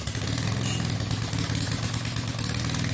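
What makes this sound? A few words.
tiller engine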